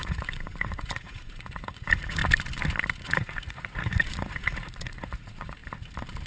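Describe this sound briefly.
Downhill mountain bike riding down a dirt trail: a continuous rumble of tyres on dirt, with irregular knocks and rattles from the bike as it hits bumps.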